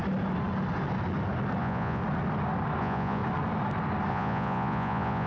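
Arena crowd roaring at the opening of a rock concert, loud and steady, recorded close enough to sound overloaded and distorted.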